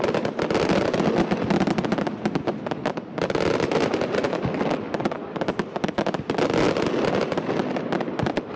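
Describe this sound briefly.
Aerial fireworks display firing without a break: a dense, continuous barrage of shell bursts and rapid crackling, loud throughout.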